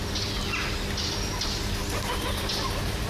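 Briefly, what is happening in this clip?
Outdoor ambience: small birds chirping now and then over a steady low hum, with faint soft ticks from kittens eating out of a plastic tub.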